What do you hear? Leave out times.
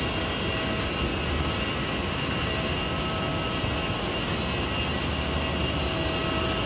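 Steady whine and rush of an airliner's jet turbines running on the airport apron, with several high tones held over the noise.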